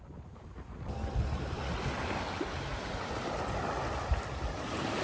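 Wind buffeting the microphone over a rush of sea water. The noise jumps up about a second in and keeps building toward the end.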